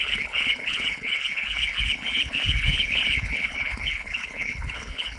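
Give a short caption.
Frogs calling at night: runs of short, rapidly pulsed calls repeat over a steady high-pitched trill.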